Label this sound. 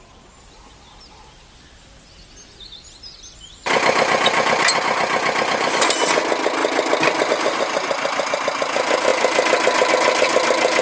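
tractor engine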